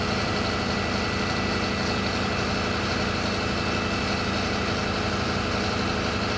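Engine running steadily at idle, an even, unchanging drone with a thin constant whine above it.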